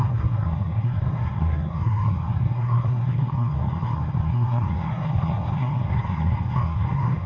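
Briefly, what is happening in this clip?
A dense chorus of many short, overlapping animal calls over a steady low hum.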